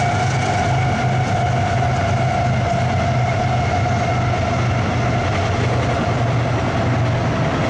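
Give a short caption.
CSX intermodal freight train passing.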